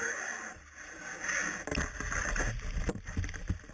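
Sea water splashing and rushing against a boat's side, louder from about two seconds in, with a few sharp knocks.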